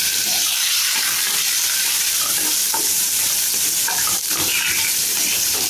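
Chopped tomatoes sizzling in hot oil in a non-stick kadai, a steady frying hiss. A wooden spatula stirring them scrapes and taps against the pan a few times in the middle of the stretch.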